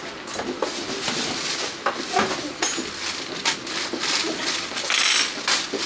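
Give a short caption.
Plates, metal serving utensils and steel pots clinking and clattering as food is served, with irregular sharp clanks.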